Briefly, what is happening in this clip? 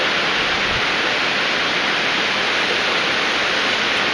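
Steady rushing water from aquarium filtration, with a faint low hum underneath.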